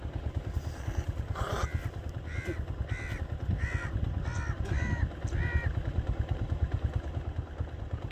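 A bird calling about six times in quick succession, over a steady low rumble. A single sharp click near the end.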